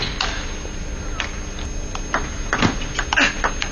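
Table tennis rally: the celluloid ball clicking sharply off the bats and the table, about two hits a second at an uneven pace.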